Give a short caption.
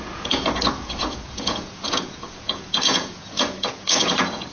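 Irregular metallic clicks and rattles as a car door striker plate and its steel bolts are handled and fitted by hand against the door pillar.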